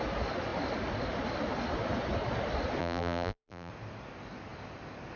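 Steady rushing of a mountain stream. It drops out for an instant about three and a half seconds in and comes back quieter.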